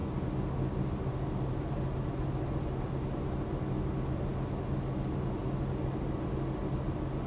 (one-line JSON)
{"title": "Central LA, Los Angeles, Kalifornien, USA - bus trip in LA", "date": "2014-01-20 12:05:00", "description": "bus trip from west hollywood down north la cienega blvd, a/c in bus", "latitude": "34.08", "longitude": "-118.38", "timezone": "America/Los_Angeles"}